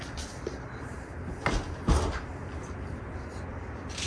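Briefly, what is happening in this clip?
Hookah parts and hose being handled and fitted together: scattered light clicks and knocks of metal and plastic.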